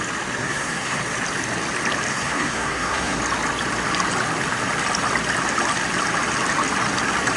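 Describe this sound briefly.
A shallow rocky stream and small waterfall rushing steadily.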